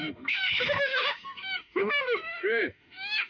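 Chickens squawking and clucking in a series of short, loud calls, mixed with people's voices.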